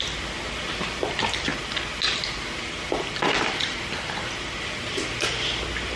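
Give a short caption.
Eating sounds from a saucy seafood boil.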